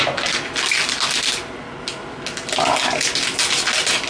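Plastic wrapping of a blind-box toy figure being pulled open and crinkled by hand, in spurts with a short lull about halfway through.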